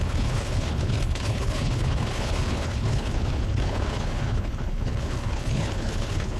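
Rain hitting a car's windscreen and body, heard from inside the cabin, as a dense steady hiss with a low rumble underneath.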